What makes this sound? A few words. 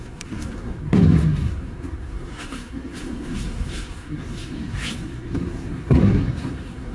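breakfall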